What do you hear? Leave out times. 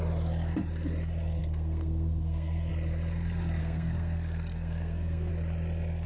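Skid steer's engine running steadily, a constant low hum.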